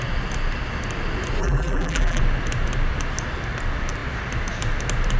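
Stylus tapping and scratching on a pen tablet while handwriting is written, heard as light, irregular clicks, with a brief high squeak about one and a half seconds in. A steady low hum runs underneath.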